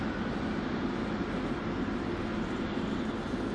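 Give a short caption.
Boeing 777 jet engines running with a steady, loud rushing noise over a low hum, heard from outside the airliner on the runway.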